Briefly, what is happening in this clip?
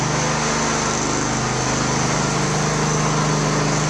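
Propane-powered floor burnisher running steadily as it polishes a vinyl tile floor: a small gas engine at a constant speed with the pad spinning on the floor, its pitch wavering slightly now and then.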